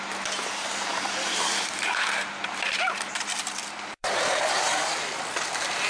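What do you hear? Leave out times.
Skateboard wheels rolling on a concrete skatepark bowl, with many sharp clicks and a few louder clacks.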